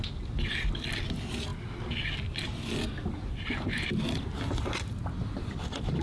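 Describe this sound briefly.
Fillet knife slicing along a flounder's rib bones, scraping and clicking in short irregular strokes as the meat is cut free.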